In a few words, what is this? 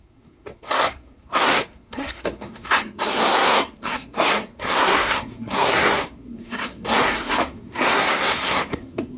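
mortar spreading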